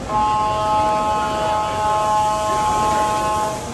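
A train's horn sounding one steady, unwavering tone, held for about three and a half seconds and cut off sharply near the end.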